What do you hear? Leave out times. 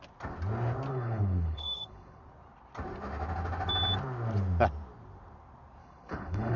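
Amphicar's Triumph four-cylinder engine being revved through its exhaust.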